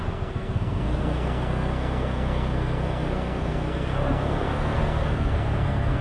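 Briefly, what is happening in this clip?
Street traffic with vehicle engines running, under a steady wind rumble on the microphone from riding along.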